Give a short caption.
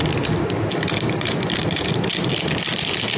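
Crinkling and crackling of a foil-lined Maggi masala sachet as it is shaken and tapped to empty the spice powder into a glass bowl.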